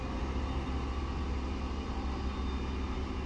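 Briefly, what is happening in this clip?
Heavy diesel engines of road-building machines running steadily.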